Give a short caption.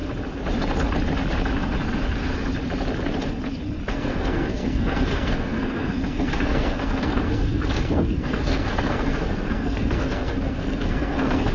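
Mountain bike riding fast down a rough dirt trail: the tyres rumble over the ground and the bike rattles over bumps, picked up by a chin-mounted helmet camera.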